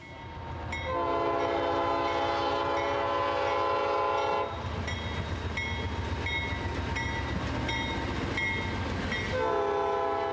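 CN diesel freight locomotive passing close by and sounding its multi-chime horn in a long blast of about three and a half seconds. The engine rumbles and the wheels click evenly over rail joints, then the horn blows again near the end before the sound fades out.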